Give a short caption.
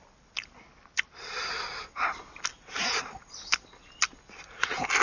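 A person chewing and biting into cooked chicken, mouth sounds with many short sharp clicks and several louder bursts of chewing and crunching.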